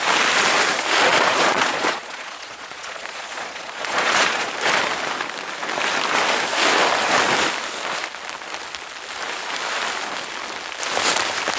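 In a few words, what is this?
rain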